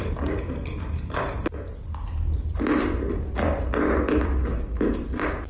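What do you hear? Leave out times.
Chewing and crunching a mouthful of dry eating chalk close to the microphone: irregular crunches.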